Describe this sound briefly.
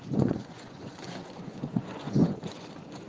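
Mountain bike rolling down a dirt trail.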